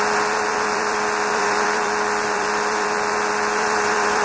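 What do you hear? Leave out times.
Quad City Challenger II ultralight in steady cruise: the engine and propeller drone at a constant pitch under heavy wind rush on the microphone.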